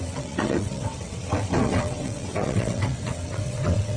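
Volvo EC240 excavator's diesel engine running steadily while the boom and bucket work, with about eight short hissing bursts from the hydraulics as the arm moves.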